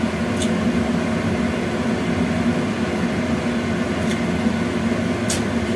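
Steady low hum and hiss of a lit gas stove burner under a covered wok whose contents are steaming, with a few faint ticks.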